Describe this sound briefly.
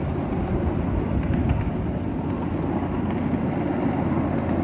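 Miniature trains running on a model railway layout: a steady rolling and motor noise with a low hum and a few faint clicks.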